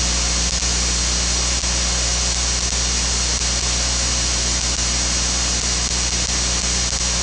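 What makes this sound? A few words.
recording noise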